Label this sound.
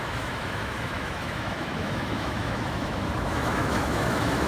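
ocean waves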